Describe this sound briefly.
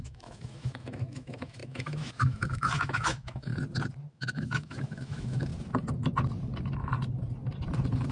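A few clicks and knocks of a shower valve's trim and handle being fitted.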